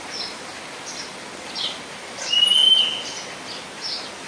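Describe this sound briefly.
Small birds chirping over a steady outdoor background hiss.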